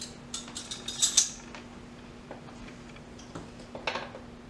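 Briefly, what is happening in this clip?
Metal measuring spoons clinking against each other and against spice jars while cinnamon is measured out.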